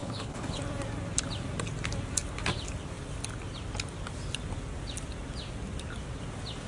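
Repeated short, falling chirps of a small bird, several each second or two, over quiet outdoor ambience, with a few sharp clicks between about one and two and a half seconds in and again near the end.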